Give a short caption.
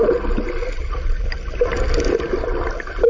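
Underwater water noise heard through a submerged camera's housing: a steady muffled gurgling rush with low rumble and scattered knocks, as a fishing net full of fish is hauled up through the water.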